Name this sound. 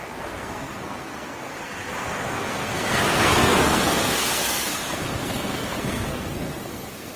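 ocean waves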